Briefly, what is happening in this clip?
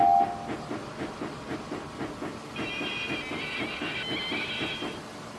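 Steam locomotive whistle: a short, loud two-note blast.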